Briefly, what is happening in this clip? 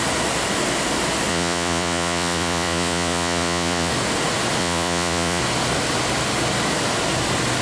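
Steady rush of water pouring over a lowhead dam spillway, an even roar with no breaks.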